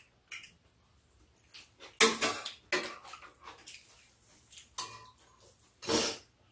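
Metal spoons and chopsticks tapping and scraping against ceramic bowls in scattered light clinks, with two louder, longer noisy sounds, one about two seconds in and one near the end.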